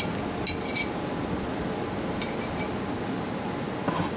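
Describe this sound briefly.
Flat steel knife blanks, 5/16 inch thick, clinking against each other.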